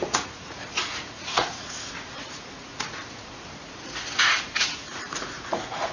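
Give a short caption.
Printed cardstock sheets in a paper stack being turned by hand: soft paper rustles and small taps.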